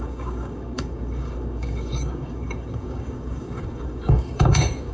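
Metal fork stirring pancake batter in a bowl: soft scraping with light clinks, and two loud knocks of the fork against the bowl near the end.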